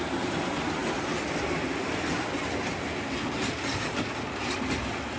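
Children's park mini train running along its track, heard from on board: a steady rumble of the ride, with a run of sharp clicks from the wheels and track in the second half.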